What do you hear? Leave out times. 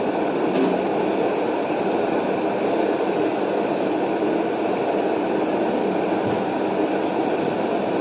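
Steady rushing background noise at an even level.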